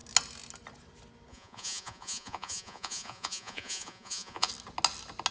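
Hand ratchet wrench clicking in quick runs of strokes as a nut on a truck windshield wiper motor's linkage is backed off, with a brief pause about half a second in.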